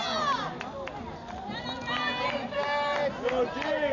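Girls' voices shouting and calling across a lacrosse field, several high-pitched calls overlapping, with long held shouts in the second half and a call of "here" at the very end.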